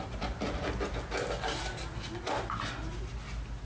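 Small white cardboard jewelry box being opened by hand: a run of short rubbing and scraping sounds as the lid is worked off, with one sharper, louder scrape about two and a half seconds in.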